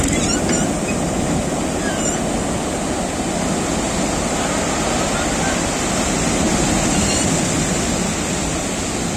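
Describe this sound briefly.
Sea surf: small waves breaking and foam washing up over sand in a steady rush that swells a little now and then.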